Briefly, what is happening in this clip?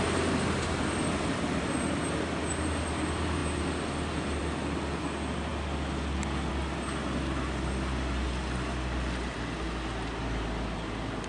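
Heavy diesel trucks driving past close by: a concrete mixer truck and a dump truck, their engines running with tyre and road noise.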